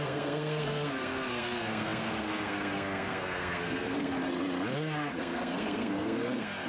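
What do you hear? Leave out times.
Suzuki RM250 two-stroke motocross engine under hard riding, its pitch climbing and dropping again and again as the throttle is opened and shut.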